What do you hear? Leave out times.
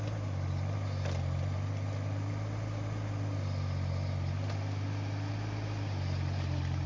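Kubota mini excavator's diesel engine running steadily close by. A steady low hum with a higher note that lifts and drops several times as the boom and bucket work.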